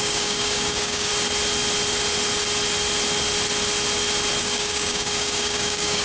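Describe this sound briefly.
Steady static hiss with a faint constant hum and a thin high whine on a light aircraft's intercom/radio audio feed while no one is transmitting.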